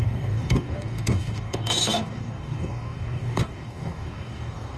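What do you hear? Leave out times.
A heavy cleaver chopping a slab of block ice.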